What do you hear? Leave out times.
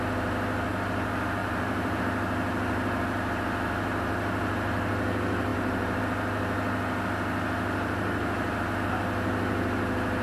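Steady drone of running diesel machinery in a ship's engine room: a constant low hum with several steady tones above it, unchanging throughout.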